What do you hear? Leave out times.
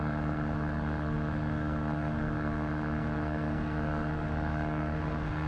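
Yamaha MT-125's single-cylinder four-stroke engine held at steady high revs at full throttle.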